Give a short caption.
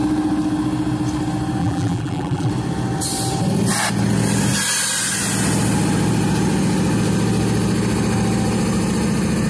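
Norfolk Southern diesel-electric locomotives idling at a standstill: a steady drone with a humming tone that slowly grows louder.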